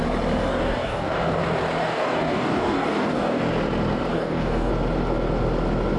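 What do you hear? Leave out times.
2013 Trane XB13 three-phase heat pump outdoor unit running in heat mode: a steady compressor hum under the rush of the spinning condenser fan. The unit is iced up, which the owner takes for the sign of a bad control board and/or sensor.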